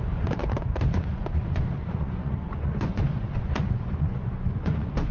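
Fireworks going off: a continuous low rumble of bursts with sharp cracks at irregular intervals, sometimes several in a second.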